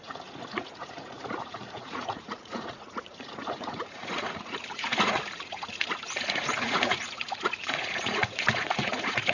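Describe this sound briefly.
Water splashing from a metal spout into a wooden log trough fountain.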